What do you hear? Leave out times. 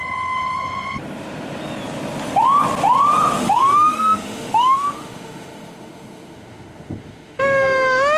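Fire truck sirens as several units respond in turn.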